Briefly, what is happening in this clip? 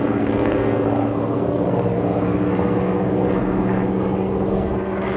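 Vintage single-engine propeller fighter flying a display overhead, its piston engine droning steadily.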